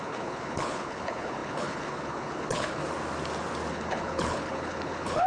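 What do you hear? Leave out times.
Water dripping from rain-soaked trees, scattered drops over a steady hiss.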